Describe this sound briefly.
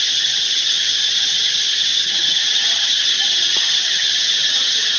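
A steady, high-pitched insect chorus drones without pause.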